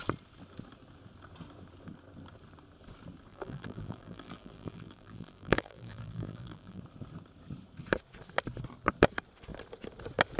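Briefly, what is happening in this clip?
Bicycle rolling along a rough towpath inside a brick tunnel: a low rumble of tyres on grit, broken by irregular sharp knocks and rattles as it jolts over the uneven surface.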